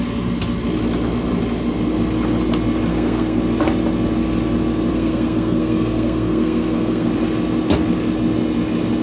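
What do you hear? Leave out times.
Steady low machine hum made of several held tones, broken by a few sharp clicks.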